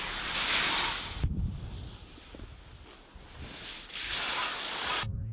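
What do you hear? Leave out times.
Wind buffeting the microphone.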